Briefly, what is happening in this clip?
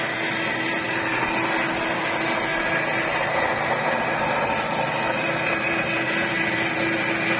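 Old belt-driven metal lathe running on a test after its bed was reground: a steady machine hum with a steady whine.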